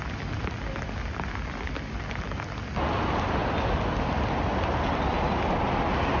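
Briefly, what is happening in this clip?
Steady rain falling, with many small drop ticks scattered through the hiss.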